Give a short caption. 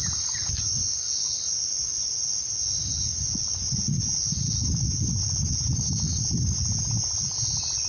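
A steady high-pitched hiss throughout.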